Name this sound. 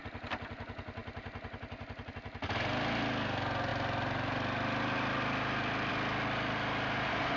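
ATV engine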